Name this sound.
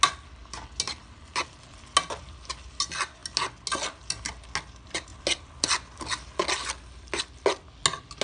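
stirring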